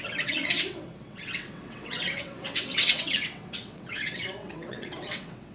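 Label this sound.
budgie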